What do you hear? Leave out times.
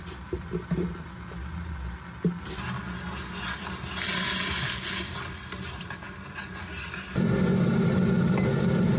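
Kitchen sounds of making pickle brine: sugar poured into a pan of water and vinegar and stirred.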